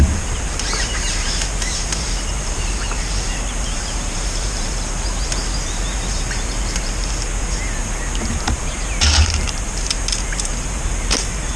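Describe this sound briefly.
Scattered sharp clicks and knocks of fishing tackle being handled at the bankside, over a steady high hiss with faint bird chirps.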